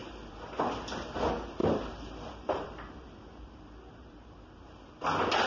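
A paintbrush dabbing paint onto a wall in a few faint, soft strokes, then a louder brushing scrape near the end.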